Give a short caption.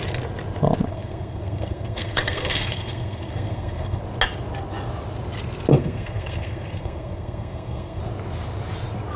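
Wire whisk beating sabayon in a stainless steel bowl set over an ice bath: a rapid, steady clatter of whisk against steel as the sauce is whisked without a break to cool it and keep it from separating.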